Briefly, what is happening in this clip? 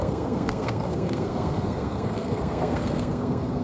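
Seawater lapping and sloshing around concrete tetrapods, heard with wind on the microphone as a steady rushing noise.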